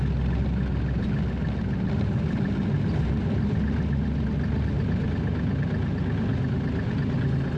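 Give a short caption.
Hunslet narrow-gauge diesel locomotive's engine running steadily as the train travels along the line, heard from the cab.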